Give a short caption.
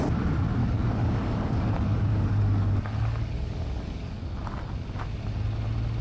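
Porsche Cayenne SUV driving off-road.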